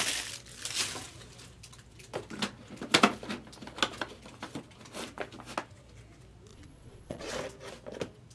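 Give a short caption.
Foil wrapper of a Bowman Draft jumbo trading-card pack being crinkled and torn open.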